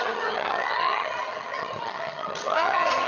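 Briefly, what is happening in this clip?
Scattered shouts and calls from players and spectators, echoing in a large indoor hall.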